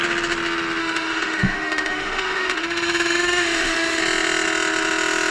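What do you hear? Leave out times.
Yamaha Banshee ATV's twin-cylinder two-stroke engine running hard at steady high revs, dipping briefly in pitch several times as the throttle is eased.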